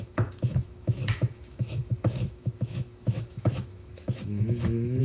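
Vegetable peeler scraping down a raw carrot in quick, irregular strokes, a few each second, shaving it into ribbons. Near the end a low, steady hummed note joins in.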